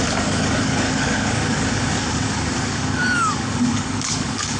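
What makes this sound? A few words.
monkey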